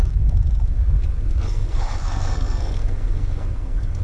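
Wind buffeting the microphone: a loud, uneven low rumble, with a brief hiss about two seconds in.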